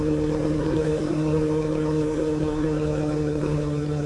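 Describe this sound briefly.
Sport motorcycle engine running steadily while riding.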